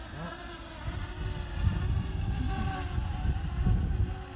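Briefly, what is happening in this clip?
Parrot Anafi quadcopter's propellers whining as it hovers and climbs a few metres away, the pitch wavering slightly, over gusty wind rumble on the microphone.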